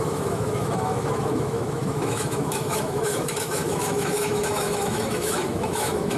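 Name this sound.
cooking utensil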